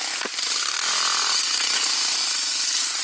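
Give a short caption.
Off-road motorcycle engines revving as dirt bikes race past on a dirt course.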